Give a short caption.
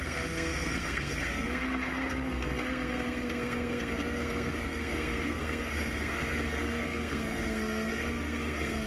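Onboard sound of a Formula Offroad buggy's engine held at high revs as the car drives through muddy water, heard from inside the cockpit.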